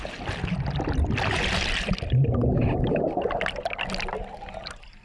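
Underwater sound of a camera submerged in a lake: a dense rush of bubbles and churning water, muffled, strongest about one and a half seconds in and fading toward the end.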